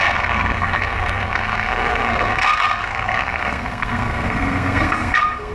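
Experimental car-alarm sound piece played through horn loudspeakers on a car's roof: a steady low rumbling, noisy texture with a few sharp clicks, and a tone that slides upward about five seconds in.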